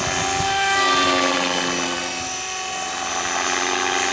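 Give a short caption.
Radio-controlled model helicopter in flight.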